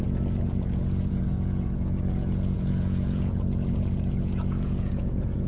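Fishing boat's engine running steadily, a low drone with a constant pitch.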